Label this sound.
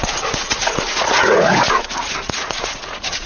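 dog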